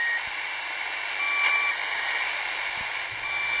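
The Squeaky Wheel, a Russian military shortwave station, received in upper sideband on a portable shortwave radio: a few short squeaky tones of different pitches over steady static hiss. This is the station's resting-state signal, sent when no message is being passed.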